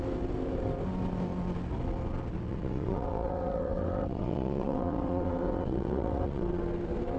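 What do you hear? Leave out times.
Aprilia RS660's 659 cc parallel-twin engine running at speed, its pitch climbing as it accelerates and dropping back between pulls, several times over.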